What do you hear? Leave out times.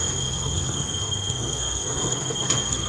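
Steady high-pitched whine with fainter, higher overtones, holding one unchanging pitch over a faint low background hum, with a few faint ticks.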